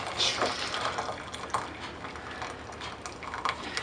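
Cooking water from boiled pumpkin pieces trickling faintly out of a tilted saucepan into a plastic strainer, with scattered small clicks and taps.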